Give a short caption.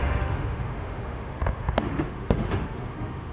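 Aerial fireworks shells bursting overhead: about a dozen sharp bangs at uneven intervals, each trailed by a low rumbling echo.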